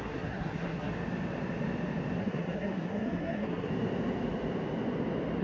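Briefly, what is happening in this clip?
Tokyo Metro Namboku Line subway train departing the platform and accelerating away into the tunnel: steady running noise.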